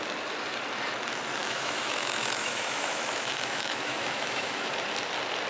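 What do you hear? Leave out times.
HO-scale model freight train of covered hoppers rolling past on the track, a steady rumble and rattle of small metal wheels on the rails.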